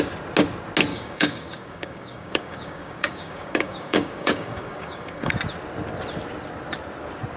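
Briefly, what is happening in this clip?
Hammer blows on a steel drift bar held against an excavator final drive bearing, knocking the bearing out of its housing. Sharp metallic strikes come in bursts of two to six blows.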